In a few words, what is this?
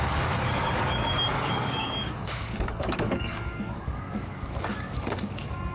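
truck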